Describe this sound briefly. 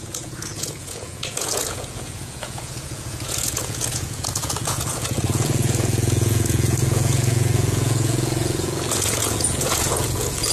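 Plastic toy excavator being pushed through loose dirt, its wheels and bucket crunching and scraping in short crackles.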